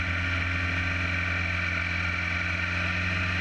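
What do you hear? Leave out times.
Motorcycle engine running steadily under way, heard close up from a camera mounted on the bike.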